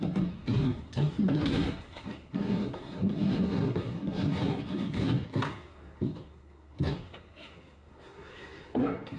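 Stanley knife blade scraping and cutting along the edge of a hole in plasterboard in repeated short strokes, trimming the opening. The strokes then give way to a few separate sharp knocks, the loudest near the end.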